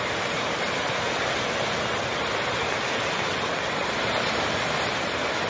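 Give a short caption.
Floodwater of a swollen river rushing and churning over rapids, a steady, unbroken noise.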